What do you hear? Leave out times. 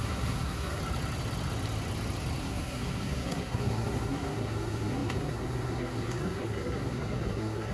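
A 2020 Ford Transit AWD running on a lift, its engine and driveline turning steadily: a low, even drone with a faint steady whine on top.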